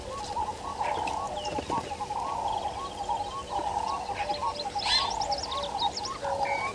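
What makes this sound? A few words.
frogs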